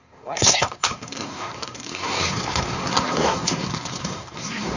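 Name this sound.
toy top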